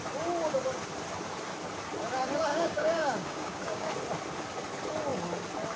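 High-pitched voices calling out in short bursts a few times, over a steady rushing hiss.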